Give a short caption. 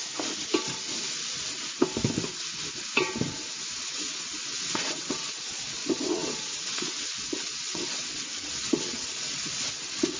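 Chopped onions and curry leaves sizzling in oil in a wide aluminium pan.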